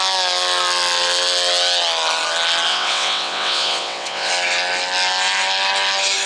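Engine and propeller of a model aerobatic airplane, its pitch rising at the start as it powers up and away from a low hover, shifting about two seconds in, then holding a steady drone as it climbs out.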